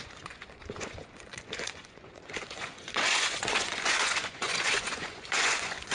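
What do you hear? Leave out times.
Footsteps crunching and crackling through thick, dry fallen leaves in an irregular walking rhythm.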